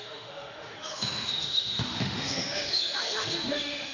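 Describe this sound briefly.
Live game sound in a reverberant gymnasium: sneakers squeaking on the hardwood court, a basketball bouncing, and players' indistinct voices echoing in the hall.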